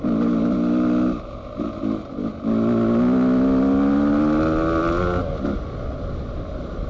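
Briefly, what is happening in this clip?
Dual-sport motorcycle engine revving in bursts.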